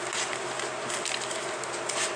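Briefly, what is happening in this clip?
Candy mix being stirred in a small plastic tray: faint scraping with scattered light clicks against the plastic.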